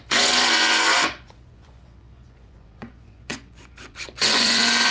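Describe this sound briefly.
Makita 18V cordless impact driver driving wood screws into wooden corner blocks. It runs in about seven bursts with pauses between.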